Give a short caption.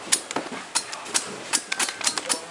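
Knife or machete chopping into a coconut.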